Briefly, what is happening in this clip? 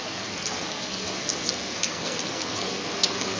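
Heavy rain falling steadily on a stone-tiled terrace, a constant hiss with close drops ticking sharply now and then.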